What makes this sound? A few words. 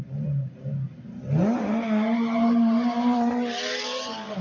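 race car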